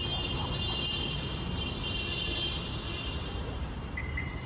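Steady road traffic noise from passing cars, with a high steady tone over roughly the first three seconds and two short high tones near the end.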